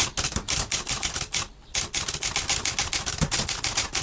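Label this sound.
typewriter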